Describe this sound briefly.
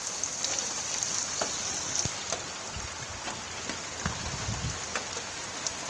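Heavy typhoon rain falling steadily, a dense patter of drops.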